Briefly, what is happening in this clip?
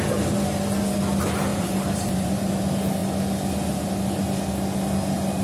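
Kawasaki Heavy Industries C151 electric multiple unit train running: a steady low electrical hum over rumbling noise.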